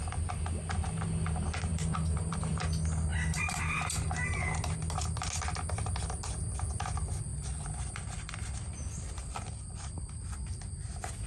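Light clicks and taps of plastic and metal parts as hands fit pieces on the top of a Shindaiwa S231 backpack brush cutter's engine. A rooster crows in the background about three to five seconds in.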